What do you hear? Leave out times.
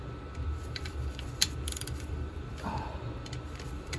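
Small socket ratchet clicking in short, irregular runs as the sump-plate bolts are run in, over a steady low hum.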